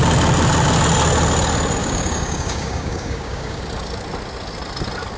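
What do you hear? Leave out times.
Model trains running on layout track, with a steady clatter of wheels over the rails mixed with motor noise.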